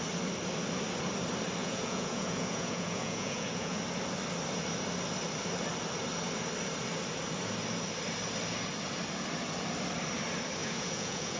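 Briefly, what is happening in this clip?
Jet engine running steadily on the ground: a high, even turbine whine over a constant rush.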